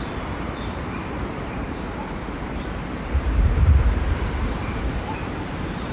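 Wind rumbling on the microphone over a steady outdoor hiss, swelling into a strong gust about halfway through, with a few birds chirping near the start.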